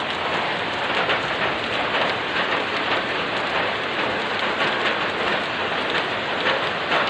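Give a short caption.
Heavy rain pouring onto a flooded street: a steady, dense hiss of drops splashing on standing water.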